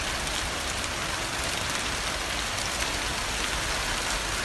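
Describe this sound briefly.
Heavy rain pouring steadily: an even hiss with scattered sharp taps of large raindrops.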